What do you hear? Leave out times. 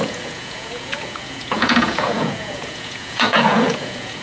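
A metal ladle stirring noodle soup in a metal wok, clinking and knocking against the pan in several short bursts.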